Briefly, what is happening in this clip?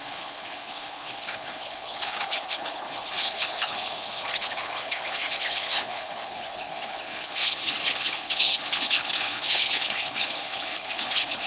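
Compressed-air blow gun blowing grime and grease out of a mower deck's idler tensioner pivot, in repeated hissing blasts of varying length, over a steady hum.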